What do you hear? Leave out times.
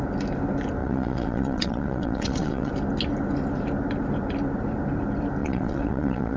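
Close chewing and mouth sounds of people eating soft, chewy pretzel twists dipped in cheese sauce, many small wet clicks and smacks, over a steady low hum.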